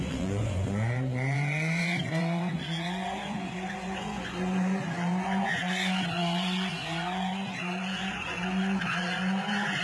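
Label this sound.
car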